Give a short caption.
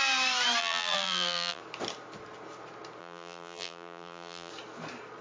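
Corded electric drill running with its bit in a pine 2x4, the motor whine rising in pitch.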